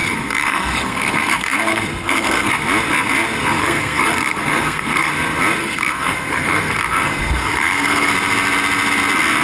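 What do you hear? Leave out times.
A field of motocross bikes revving at the starting gate, many engines overlapping and rising and falling in pitch.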